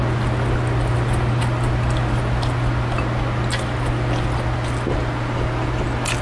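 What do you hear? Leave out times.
Close-up chewing and biting of grilled pork belly with rice: irregular crisp crunches, wet smacks and clicks from the mouth, thickest in a few bursts. A steady low hum runs underneath.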